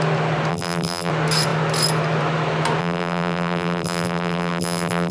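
Socket ratchet clicking in short bursts as the water pump's nuts are backed off, with a steady low hum underneath.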